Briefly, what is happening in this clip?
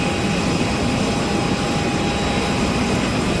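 Four Rolls-Royce Trent 900 turbofans of an Airbus A380-800 at high power on the takeoff roll: a steady jet engine noise with several fixed whining tones over it, neither rising nor falling.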